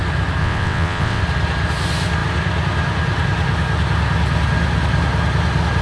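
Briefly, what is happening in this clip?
BNSF diesel locomotives passing, engines rumbling heavily.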